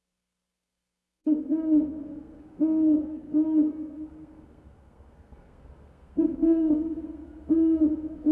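An owl hooting: low hoots that rise and fall slightly in pitch, starting about a second in and coming in two bursts with a short pause between them.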